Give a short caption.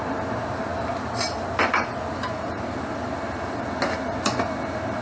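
A metal utensil clicks, knocks and scrapes against a wok while stir-fried noodles in a thickening potato-starch sauce are stirred, over a steady hum.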